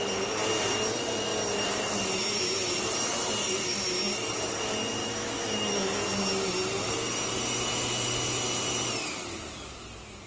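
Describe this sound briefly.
Eureka The Boss upright vacuum cleaner, with a freshly replaced belt and brushroll, running on carpet: a very loud rush of air under a steady high whine.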